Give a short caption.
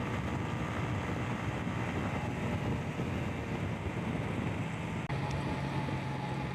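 Honda CG 125's single-cylinder four-stroke engine running steadily at cruising speed, under heavy wind rush on the helmet-mounted microphone.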